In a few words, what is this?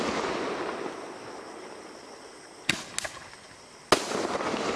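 Roman candle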